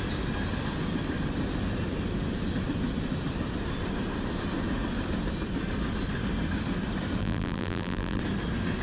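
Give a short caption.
Freight train of covered hopper cars rolling past close by: a steady, loud rumble and clatter of steel wheels on the rails.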